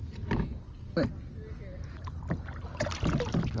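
A plastic kayak being handled on the water: a series of sharp knocks and taps against the hull, loudest in a cluster near the end, over a low steady rumble of water and handling noise.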